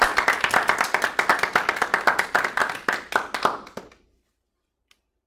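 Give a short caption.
Hand clapping.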